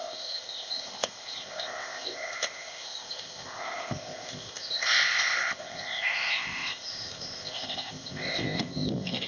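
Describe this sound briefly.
A mob of ewes and lambs bleating continually, many calls overlapping, some higher-pitched than others.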